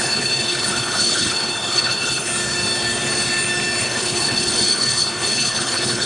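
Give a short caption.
Laguna 1412 bandsaw cutting a large circle in plywood as the sheet is turned on the circle jig's pivot, with the dust collector running. The sound is steady.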